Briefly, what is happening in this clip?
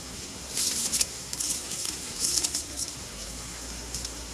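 Plastic-wrapped chocolate bar packs crinkling in short bursts as they are handled in a plastic shopping basket, over a steady low hum.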